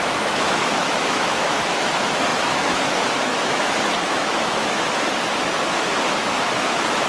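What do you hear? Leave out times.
Fast-flowing stream rushing over rocks and through rapids.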